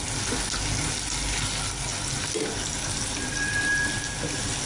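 Onions, chillies and curry leaves frying in oil in a kadai, sizzling faintly, with a few light ticks.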